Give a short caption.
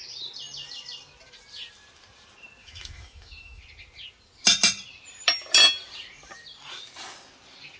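Small birds chirping and singing continually outdoors.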